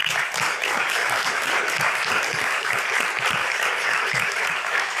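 Audience applause: many people clapping together, a dense patter that starts suddenly and keeps up evenly.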